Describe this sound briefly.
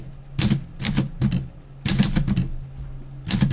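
Smith Corona Clipper manual typewriter being typed on: runs of hard, sharp clacking keystrokes with short pauses, over a low steady hum through the busiest stretch.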